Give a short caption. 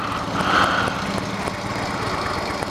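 2016 Harley-Davidson Low Rider S's Screamin' Eagle Twin Cam 110 V-twin idling steadily in neutral at a stop, through stock mufflers with their plugs taken out, heard from inside the rider's helmet.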